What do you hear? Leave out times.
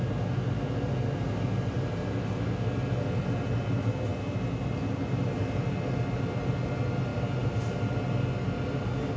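Steady, loud low drone of a ship's running machinery, with a few faint constant hum tones above it.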